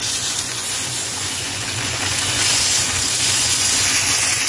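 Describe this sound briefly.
Oiled, salted tomato halves sizzling steadily on a hot tawa, with a wooden spatula scraping now and then as they are turned over.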